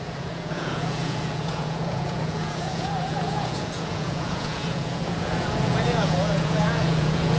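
Steady outdoor ambience with an engine humming at a constant pitch, under a noisy wash of sound and faint background voices. The sound grows slightly louder in the last couple of seconds.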